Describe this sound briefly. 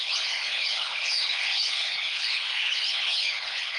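Pied starlings (jalak suren) calling: a dense, chattering run of whistles, chirps and squawks.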